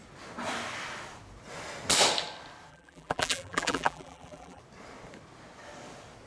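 A shot from a Benjamin Marauder Woods Walker .22 precharged pneumatic air gun about one and a half seconds in: one sharp pop with a short tail. About a second later comes a quick run of four or five sharp clicks.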